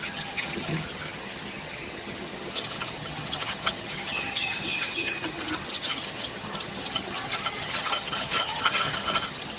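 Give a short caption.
Wet grated rose apple pulp being pressed and scraped through a wire mesh strainer, with irregular small clicks and taps on the mesh and juice dripping into a clay bowl.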